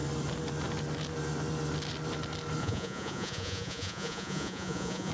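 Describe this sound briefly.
Snowmobile engine running at a steady cruising speed under way, with wind noise on the microphone.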